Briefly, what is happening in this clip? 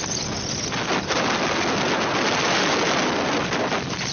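Wind buffeting a cellphone's microphone on a moving motorcycle, over the motorcycle's engine running steadily, with gusts that rise and fall.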